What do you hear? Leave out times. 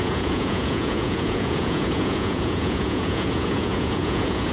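Whitewater rapids rushing over bedrock ledges, with the river running high: a steady, unbroken rushing noise, heaviest in the low end.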